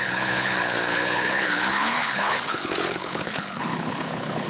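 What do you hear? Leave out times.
A GasGas trial motorcycle's engine revving up and down in repeated blips of throttle as the bike is ridden over rocks, its pitch rising and falling again and again.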